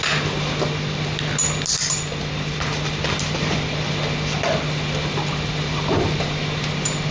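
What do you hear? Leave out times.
Scattered light clinks and knocks as a dog in a harness and shoes moves about.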